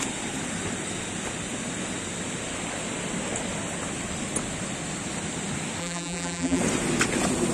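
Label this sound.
stream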